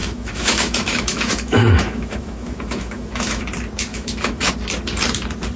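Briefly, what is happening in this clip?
Irregular small clicks and rustles of hands handling small plastic parts and packaging.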